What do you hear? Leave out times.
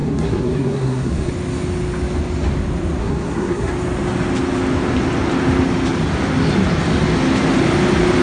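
Busy railway station noise.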